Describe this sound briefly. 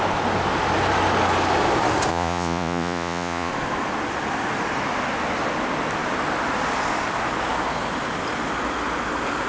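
City street traffic noise.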